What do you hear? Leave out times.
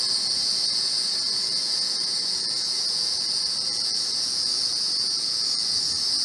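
A Hitachi Class 800-family (IET) train's wheels squealing on the rails as it moves slowly past: one steady, loud, high-pitched squeal with a fainter, higher overtone.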